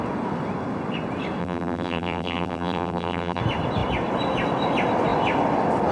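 Birds chirping: a run of short, quick chirps over a low, steady outdoor background.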